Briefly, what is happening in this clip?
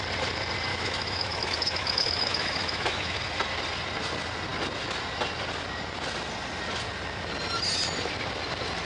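Amtrak passenger train's stainless-steel cars rolling past at speed, wheels clattering on the rails with a high-pitched wheel squeal at times.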